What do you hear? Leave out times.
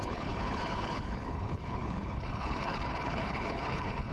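Go-kart running at speed around a track.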